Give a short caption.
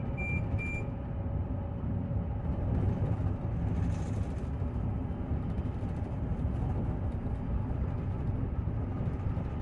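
Inside an Olectra K7 electric bus on the move: steady road and tyre noise with a steady motor whine.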